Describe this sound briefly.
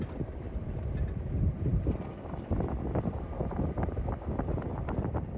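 A car driving on an unsealed dirt road: tyres rumbling over the dirt and gravel.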